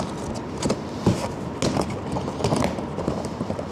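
Scattered light plastic clicks and taps: packaging clips being squeezed and snapped back into place on a cardboard shipping box, with some handling of the box.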